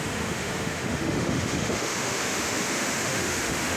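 Sea surf breaking and washing up a sandy beach: a steady rush of foaming water that grows louder about a second in.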